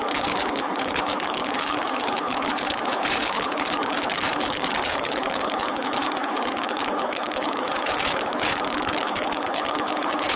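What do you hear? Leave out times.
Running noise inside a JR East E231-series electric train's motor car: a steady rumble of wheels on rail with the traction motors' hum, which drifts slightly higher in pitch over the stretch.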